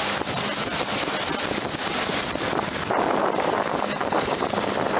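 Boat running at speed across open water: wind buffeting the microphone over the rush of water along the hull, with a faint steady motor drone underneath. The wind noise grows rougher and louder about three seconds in.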